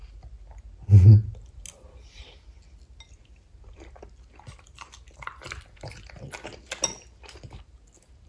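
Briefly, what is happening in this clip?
A dog chewing and crunching food it has been fed.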